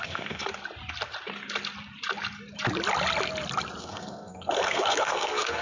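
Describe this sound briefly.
Water splashing in a shallow pond as a hooked fish thrashes at the surface on a hand line.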